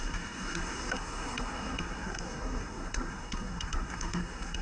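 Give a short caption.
Road traffic and riding noise.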